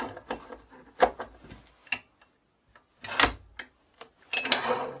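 Clicks and knocks as a car jack set under a drill press table is let down to lower the table, then two short scraping rubs about three and a half and about five seconds in.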